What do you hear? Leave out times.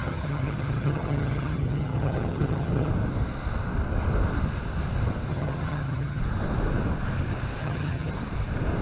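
Steady wind rumble on the microphone over the rush of sea water past a moving boat.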